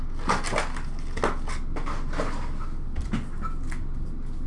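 Hands handling foil-wrapped trading card packs on a glass counter: light rustling of the wrappers and several sharp taps and clicks as packs are picked up and set down.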